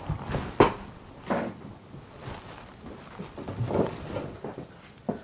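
A few soft, scattered knocks and rustles of objects being handled and moved about, the clearest about half a second in and again shortly after.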